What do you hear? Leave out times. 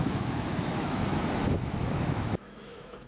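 Wind rushing over the microphone, mixed with road and motorbike traffic noise, in a few short cuts.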